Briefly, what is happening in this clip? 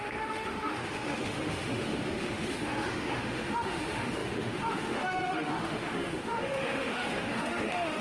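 Background noise of an indoor swimming-pool hall: several people talking at once over a steady wash of noise, mixed with the splashing of freestyle swimmers.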